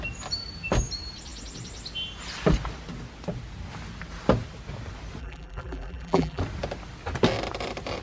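Irregular knocks and thumps against a small aluminium boat's hull over a low wind rumble, with a few short bird chirps between a half and two and a half seconds in.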